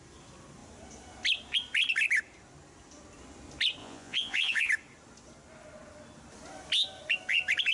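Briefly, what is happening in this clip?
Red-whiskered bulbul singing.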